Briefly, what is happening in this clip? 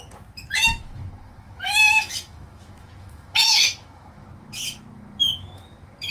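Parrot calls.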